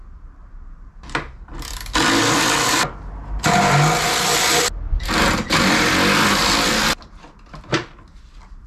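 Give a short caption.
Clicks and knocks of hand tools and plastic airbox parts being handled in a car's engine bay.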